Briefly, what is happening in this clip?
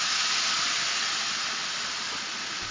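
Water poured into a hot iron karahi of frying chicken: a loud steaming hiss and sizzle that slowly dies away.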